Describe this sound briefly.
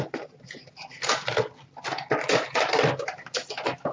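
A cardboard box of trading card packs being opened and the packs pulled out and stacked on a glass counter.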